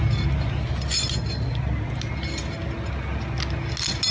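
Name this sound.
carabiner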